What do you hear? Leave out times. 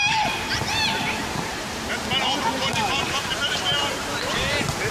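High-pitched shouts and calls of children playing football.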